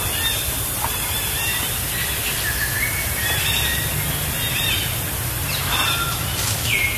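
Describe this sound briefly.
High-pitched wild animal calls in forest: many short repeated chirps, with a few falling whistles, three in all, and occasional sharp snaps.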